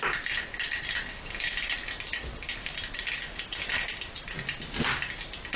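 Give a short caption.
Small seeds, mustard seeds by the look, spluttering in hot oil in a pan: scattered pops and crackles over a faint sizzle.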